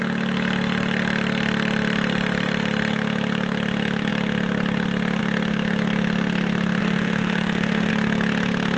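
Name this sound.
tractor engine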